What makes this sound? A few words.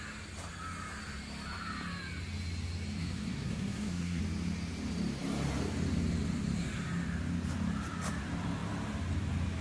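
tractor engine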